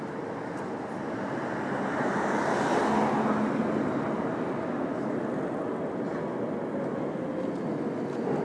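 Street traffic noise with a car driving past close by, its tyre noise swelling to a peak about two and a half to three and a half seconds in and then fading back into steady city traffic.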